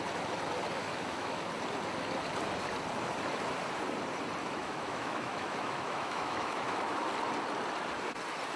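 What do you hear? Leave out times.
Steady rush of floodwater pouring past a bridge. A vehicle passes close by.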